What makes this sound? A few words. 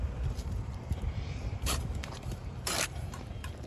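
trowel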